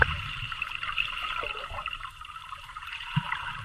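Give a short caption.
Underwater ambience picked up by a submerged camera: muffled water movement and low rumbles with scattered sharp clicks.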